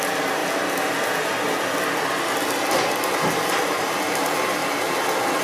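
Vintage Quasar microwave oven running with electrical arcing inside: a steady hum under a continuous crackle and hiss from the arcing and the burning on the cabinet, with a couple of small knocks about halfway through.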